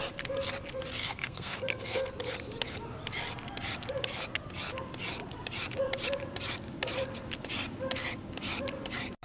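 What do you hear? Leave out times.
A julienne peeler is scraped down a block of peeled white vegetable, shredding it into thin strips.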